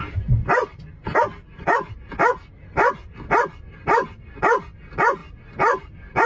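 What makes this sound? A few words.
dog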